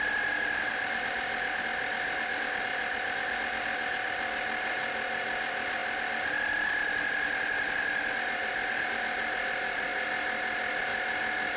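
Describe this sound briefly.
An RC model boat's motor gives a loud, steady whine, picked up close by a camera mounted on the boat.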